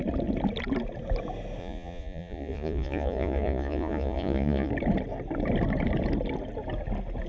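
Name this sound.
scuba bubbles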